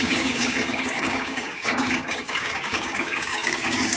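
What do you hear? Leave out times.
Hot water running steadily into a bathtub as it fills, heard with the tub's lid closed.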